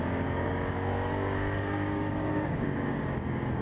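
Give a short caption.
Racing ride-on lawn mower's engine heard on board at full race pace, revving up in long rising sweeps along the straights and dropping back off into the corners.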